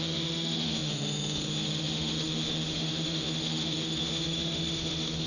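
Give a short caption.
DJI F450 quadcopter's electric motors and propellers buzzing right beside the camera mounted on its frame, the hum shifting in pitch as the throttle changes, with a steady high whine over it.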